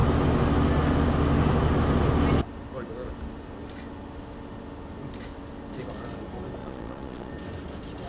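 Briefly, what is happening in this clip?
Train noise.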